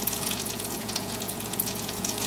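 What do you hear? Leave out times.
Battered broccoli florets shallow-frying in hot vegetable oil in a skillet: a steady sizzle full of fine crackling.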